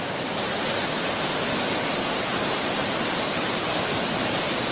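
Floodwater pouring over a low dam spillway: a steady rush of churning white water, even throughout.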